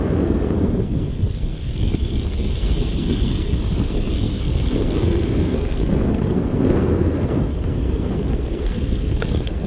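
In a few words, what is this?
wind noise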